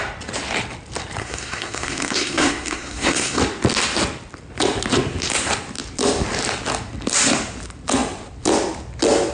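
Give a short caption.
Glossy slime being squished, folded and stretched by hand, making bursts of sticky clicks and crackling pops.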